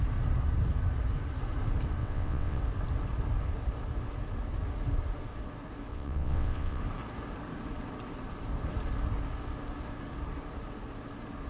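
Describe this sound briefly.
Wind buffeting the camera microphone and tyre noise from a bicycle rolling along a paved road, swelling and easing, with a faint steady hum underneath.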